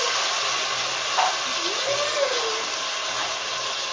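Chicken pieces sizzling in hot oil with fried onion and lima beans in an aluminium pressure cooker, a steady hiss. A few soft rising-and-falling tones sound over it, and a sharp knock comes near the end.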